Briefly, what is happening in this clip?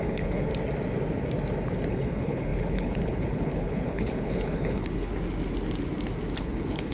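Campfire of damp wood crackling.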